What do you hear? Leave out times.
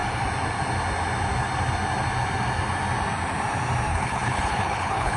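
Handheld heat gun blowing steadily, a continuous even whoosh.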